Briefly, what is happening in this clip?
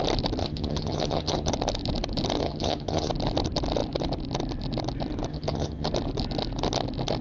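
Wind and road noise on a bicycle-mounted camera riding a paved road, with frequent sharp clicks and knocks.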